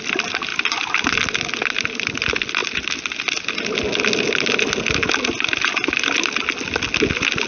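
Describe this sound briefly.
Underwater sound picked up by a submerged camera: a steady rushing wash of water, dotted throughout with many sharp little clicks and crackles.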